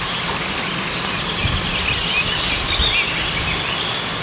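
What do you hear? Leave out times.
Several small birds singing, with many short chirps and trills throughout, over a steady outdoor hiss and a faint low hum.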